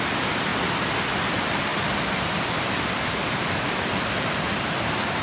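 Steady, even rushing noise that holds at one level throughout.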